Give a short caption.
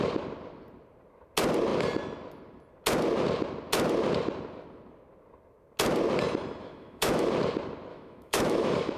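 Ikon Weapons G223 pistol, a Micro Galil-pattern 5.56×45mm gun, fired shot by shot.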